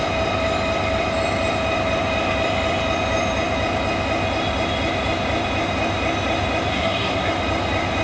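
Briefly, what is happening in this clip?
Diesel-electric locomotive's engine running steadily at idle with a low rumble and a steady whine as the locomotive is turned on a turntable.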